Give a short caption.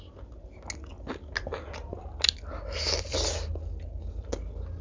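Close-miked chewing and biting of a meal eaten by hand, with many small wet mouth clicks throughout.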